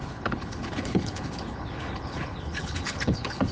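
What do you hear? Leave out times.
Hands feeling around behind a car's rear bumper.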